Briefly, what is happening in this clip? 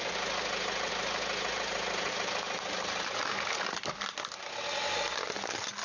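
A car tyre rolls over a plastic transforming-robot toy and cracks it apart.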